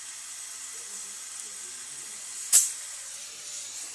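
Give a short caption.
A gas torch flame hisses steadily as it melts a lead-acid battery's lead terminal posts and connectors together.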